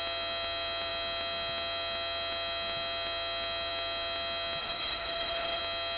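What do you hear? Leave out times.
Steady electrical hum made of several constant high-pitched tones over a faint hiss; the crash itself is not heard.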